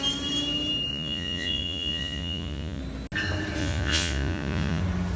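Amtrak passenger cars rolling past at close range: steady rail and wheel noise with a thin, high, steady wheel squeal. After an abrupt cut about halfway through, a second passing train gives a lower, steadier drone with a sharp click.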